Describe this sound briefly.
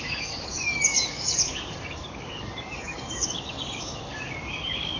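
Many small songbirds chirping and twittering together over a steady outdoor background hiss.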